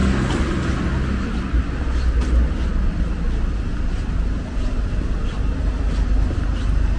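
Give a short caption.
Road traffic over a steady low rumble.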